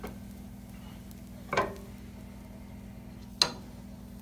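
Nonstick frying pan handled on a gas stove as the burnt pancake scraps are dealt with: two short, sharp clanks of pan and utensil, about two seconds in and near the end, over a faint steady hum.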